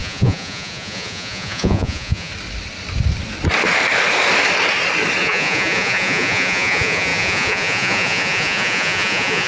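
Heavy rain falling, a dense steady hiss that comes in suddenly about three and a half seconds in and holds. Before it, a few low knocks and thumps.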